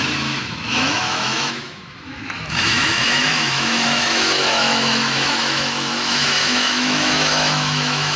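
Monster truck engine revving hard, with a brief dip about two seconds in, then held at steady high revs as the truck spins its tyres in a donut.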